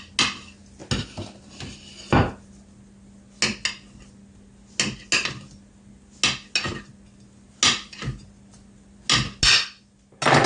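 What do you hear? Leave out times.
Kitchen knife cutting a loaf of bread into cubes.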